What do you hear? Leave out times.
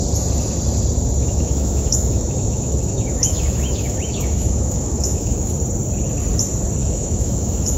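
Steady high-pitched insect chorus with a low rumble underneath and short chirps now and then.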